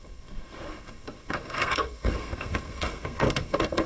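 Lego brick separator prying small round plastic pieces off the studs of a Lego Art mosaic: scattered faint plastic clicks and scrapes, with a quick run of sharper clicks in the second half.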